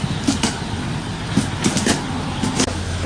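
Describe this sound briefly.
Chickens clucking.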